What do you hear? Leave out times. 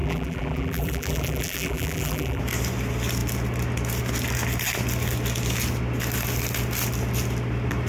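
Clear plastic shrink wrap being peeled and torn off a small cardboard box, crinkling, with several sharp clicks and taps as the box is handled. A steady low hum runs underneath.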